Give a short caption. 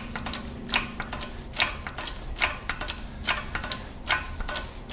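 MoJack HDL 500 tractor lift being raised by pumping its bottle-jack handle.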